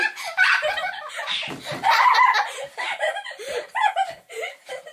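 Two girls laughing hard together, giggling in choppy bursts with a few half-spoken words mixed in.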